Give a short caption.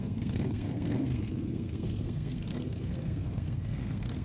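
Many motorcycles passing slowly in a dense column, their engines running together in a steady loud din.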